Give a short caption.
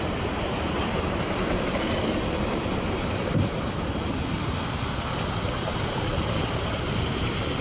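Steady rush of water from a stream or falls.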